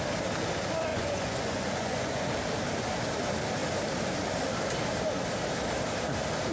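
Steady, even rushing of splashing fountain water, unbroken throughout with no gusts.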